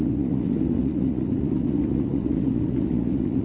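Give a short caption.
Jet airliner cabin noise on the approach to landing: the steady drone of the engines and rushing air, deep and unchanging.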